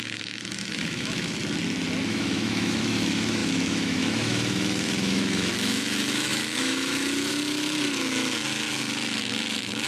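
Pickup truck's engine working hard under load as it pulls a weight-transfer sled down a dirt track. Its pitch climbs and drops twice in the second half, over a steady hiss.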